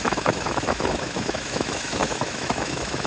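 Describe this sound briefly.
Tuk-tuk's small engine running steadily as it drives along a dirt street, with the rumble of the ride.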